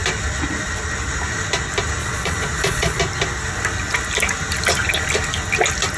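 Shallow water in a basin splashing and dripping as a hand sweeps through it, a run of small, sharp splashes from about one and a half seconds in until near the end.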